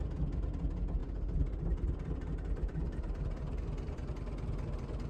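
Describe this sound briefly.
Petrol engine of a David Brown aircraft tug idling steadily, a low even running sound.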